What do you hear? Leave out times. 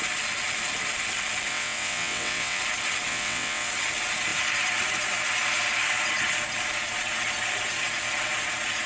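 New Holland 8080 combine harvester running while cutting wheat.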